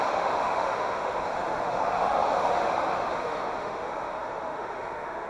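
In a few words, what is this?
freight train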